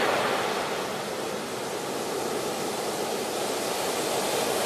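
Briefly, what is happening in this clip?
Ocean surf.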